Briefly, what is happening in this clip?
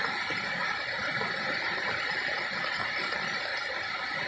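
Steady, unbroken rush of falling water.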